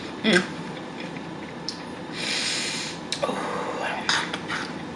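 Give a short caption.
A person eating with a plastic fork.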